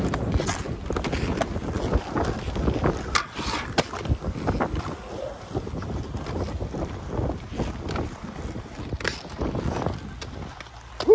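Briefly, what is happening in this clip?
Inline skate wheels rolling and scraping over concrete ramps and ledges, with scattered sharp clacks of grinds and landings. Wind buffets the microphone throughout.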